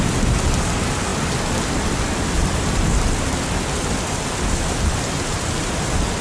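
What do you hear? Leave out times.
Steady rain falling.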